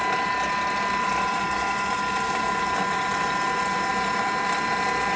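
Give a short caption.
Thermomix food processor mixing a liquid marinade sauce at speed 5.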